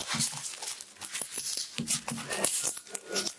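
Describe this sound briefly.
Dry, papery garlic skins crackling and tearing as a garlic bulb is pulled apart and its cloves peeled by hand on a plastic cutting board, with occasional light knocks of the bulb against the board.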